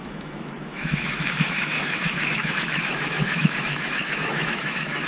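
Fishing reel being cranked steadily as a fish is reeled in: an even whirring hiss that starts about half a second in, with a few light knocks of handling.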